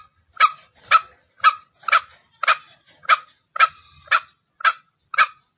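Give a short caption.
Green junglefowl lure call.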